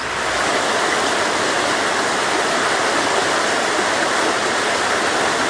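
Moving water rushing steadily, fading in over the first second.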